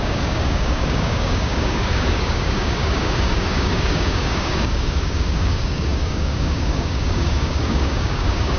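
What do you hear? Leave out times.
Large waterfall plunging onto rocks: a steady, loud rush of falling water, heaviest in the low end, its character shifting slightly a few times.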